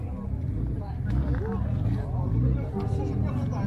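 Indistinct voices of people talking nearby, over a steady low rumble.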